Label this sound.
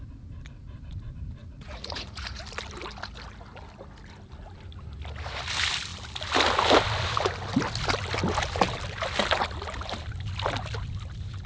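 water splashing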